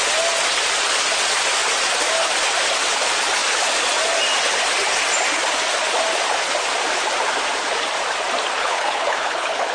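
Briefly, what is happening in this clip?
Steady rushing hiss of noise, even throughout.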